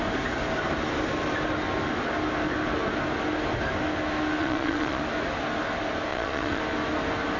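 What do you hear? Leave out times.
JR 115 series electric train running at speed: a steady hum of traction motors and gears at a few fixed pitches over the rush of wheels on rail.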